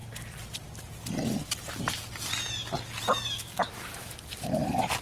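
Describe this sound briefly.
Dogs playing rough together.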